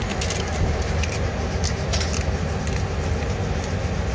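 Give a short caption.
Steady low rumble of a nearby motor vehicle's engine running.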